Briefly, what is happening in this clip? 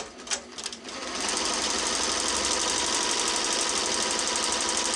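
Tajima multi-needle embroidery machine stitching lettering.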